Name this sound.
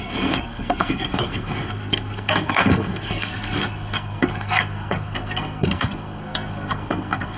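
cordless drill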